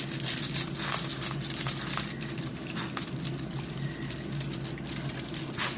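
Knife and fork sawing and scraping through air-fried pork spare ribs on a sheet of aluminium foil, the foil crinkling with many small irregular clicks and scrapes. A steady low hum runs underneath from the air fryer, which is running.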